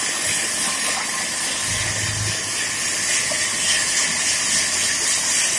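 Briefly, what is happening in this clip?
Steady, hissing machine noise of a large belt-driven sawmill bandsaw running.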